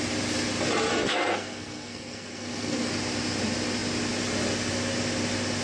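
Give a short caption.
Steady machine hum with several fixed tones.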